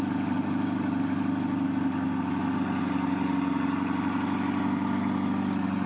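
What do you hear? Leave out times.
Chevrolet C8 Corvette's 6.2-litre LT2 V8 on a cold start.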